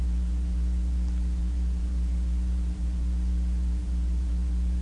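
Steady electrical mains hum: a low drone with a few higher overtones, holding perfectly even with no other sound.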